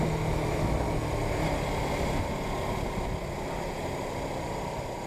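Suzuki GS500 parallel-twin engine running while the motorcycle is under way, mixed with heavy wind rush over the mount, gradually getting quieter.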